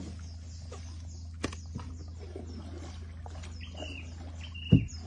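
Paddling a wooden canoe on a river: a sharp knock about one and a half seconds in and a heavier low thump near the end, the loudest sound, against a steady low hum. From about four seconds a bird chirps in short repeated notes.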